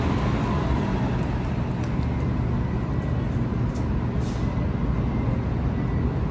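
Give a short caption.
Steady low rumble of city traffic and general outdoor urban noise, even throughout with no single event standing out.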